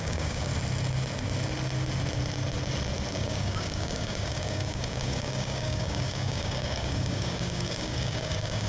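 Stick (SMAW) welding arc crackling and sizzling steadily as a rod burns off, running a cap bead on steel pipe, with a steady low hum underneath.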